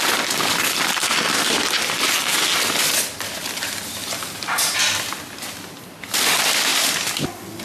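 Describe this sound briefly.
Brown paper fast-food bags rustling and crinkling loudly as they are opened and a cardboard food box is pulled out. The rustling comes in spells.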